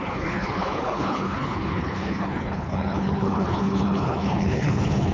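Heavy-duty forklift's diesel engine running steadily, growing louder over the last couple of seconds.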